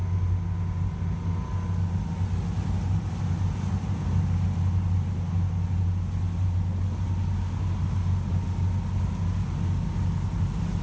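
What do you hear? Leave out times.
Motorboat engine running steadily while under way, a constant low drone with a faint steady whine, along with the rush of water past the hull.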